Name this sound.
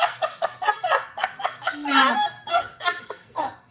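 laughter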